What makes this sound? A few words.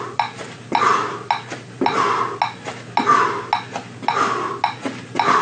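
metronome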